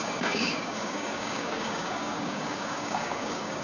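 Steady low hiss of room tone with no speech. There is one short, sharp sound about half a second in and a faint tick about three seconds in.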